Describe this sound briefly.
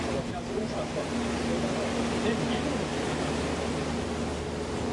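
Tour boat's engine running steadily with a low hum, under the rush of wind and water.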